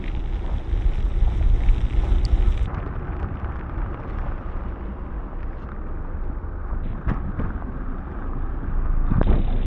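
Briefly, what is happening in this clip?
Wind buffeting the microphone of a bike-mounted camera on a road bike ridden through heavy rain, over a steady hiss of tyres on wet road.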